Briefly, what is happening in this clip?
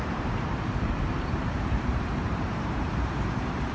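Wind buffeting the phone's microphone outdoors: a steady low rumble with a hiss above it.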